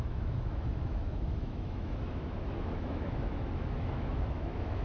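Steady low rumble of road and wind noise from a car driving.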